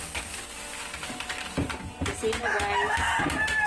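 A rooster crowing once, a held call lasting about two seconds in the second half, over scattered clicks and rustling from groceries being handled.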